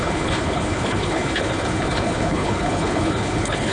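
A few small, sharp clicks from needle-nose pliers and a rotary encoder's plastic and metal parts as the encoder's top body is pressed back onto its base, the loudest a short cluster of clicks near the end, over a steady faint hiss.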